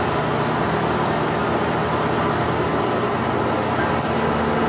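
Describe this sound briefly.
Loaded logging truck driving on a gravel road: steady engine drone under road and wind noise, heard from the cab window.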